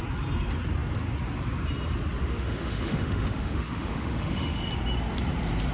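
Steady road traffic rumble of a city street, with a faint short high tone about two seconds in and a longer one near the end.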